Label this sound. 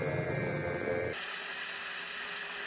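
drill press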